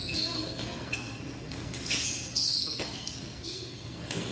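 Badminton doubles rally in a large echoing hall: several sharp racket hits on the shuttlecock, mixed with players' shoes squeaking and scuffing on the court floor, over a steady low hum.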